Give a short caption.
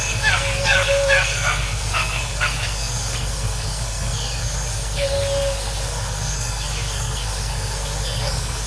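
Bird calls.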